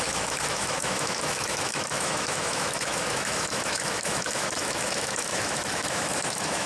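A small trickle of water running down wet, mossy rocks into the river: a steady gentle splashing hiss, dotted with many tiny drips and splashes.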